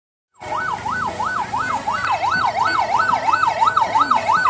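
Ambulance siren in a fast yelp, its pitch sweeping up and down about three times a second. It cuts in abruptly about half a second in.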